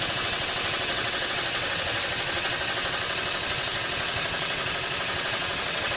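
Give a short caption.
Powered pump of a body-straightening puller running, a loud, steady, rapid mechanical rattle as the rear of a car body is pulled.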